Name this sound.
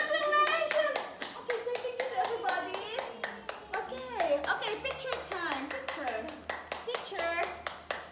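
clapping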